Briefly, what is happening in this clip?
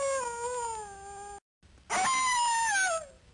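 Cat meowing: three drawn-out meows.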